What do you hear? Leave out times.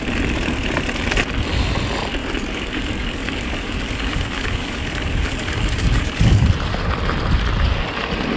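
Mountain bike being ridden over a snowy forest trail: the steady hiss of the tyres rolling on snow and dirt with scattered clicks and rattles from the bike, and wind buffeting the microphone in low surges now and then.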